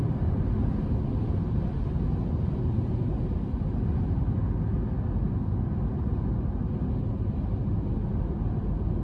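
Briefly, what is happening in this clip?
Steady road and tyre noise inside a car cruising at highway speed.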